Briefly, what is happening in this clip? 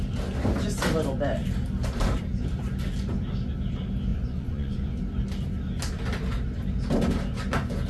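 Kitchen handling sounds: a refrigerator door opened and shut, a plastic milk jug set down on the table, and a spoon knocking against a bowl while milk is stirred into a mix. A few sharp knocks stand out over a steady low hum.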